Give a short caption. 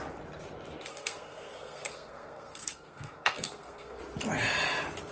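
Close-miked mukbang eating sounds.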